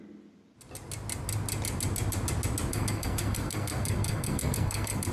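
Steady mechanical ticking, about five even ticks a second, over a low hum, starting about half a second in after a brief silence.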